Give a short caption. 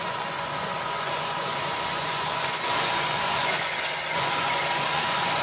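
Metal lathe running steadily while its cutting tool turns a rough cast brake-cylinder body.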